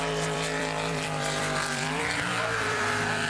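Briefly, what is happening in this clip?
Jet sprint boat's engine running hard at high revs.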